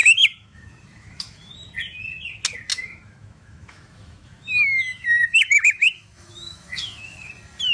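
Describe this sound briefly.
White-rumped shama singing: loud bursts of rapid, rattling repeated notes alternate with sliding whistled phrases.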